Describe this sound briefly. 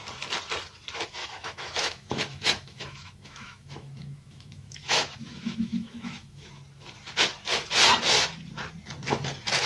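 A pad rubbed back and forth over a silicone mold, wiping on release agent.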